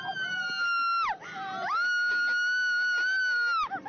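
Riders on a spinning carnival ride screaming: two long, high-pitched screams, the first breaking off after about a second, the second held steady for about two seconds before cutting off.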